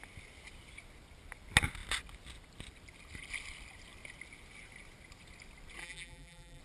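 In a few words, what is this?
water lapping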